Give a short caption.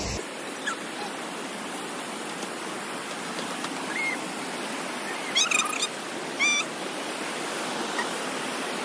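Steady rush of a shallow river running over rocks and small rapids, with a few short high chirps scattered through it.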